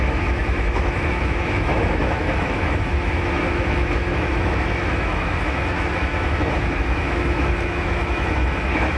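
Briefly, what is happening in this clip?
Steady running noise inside a 413 series electric train car, a heavy low rumble from wheels and track, as the train coasts through a dead section with its power cut.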